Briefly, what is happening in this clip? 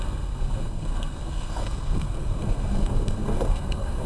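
Dacia Logan driving down a rough unpaved mountain road: a steady low rumble of engine and tyres, with scattered clicks and knocks from gravel and the car jolting over the track.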